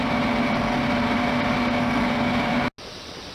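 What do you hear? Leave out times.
Ultrasonic tank running: a steady hiss from the ultrasonically driven water, with several steady tones over it in the louder first part.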